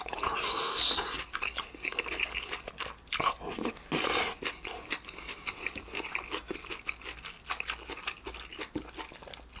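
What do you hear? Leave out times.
Close-miked eating of a spicy hot pot with ramen noodles.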